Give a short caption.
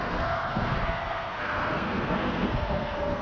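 Jet airplane flying over: a steady rushing noise with a faint whine that slowly drops in pitch.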